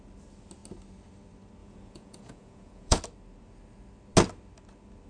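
Sparse clicks of a computer mouse and keyboard: a few light taps, then sharp loud clicks about three seconds in, a louder one near four and a half seconds, and a quick pair near the end.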